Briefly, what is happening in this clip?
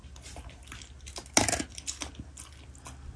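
Black Shiba Inu eating its meal, with irregular chewing and crunching and a few louder bites scattered through.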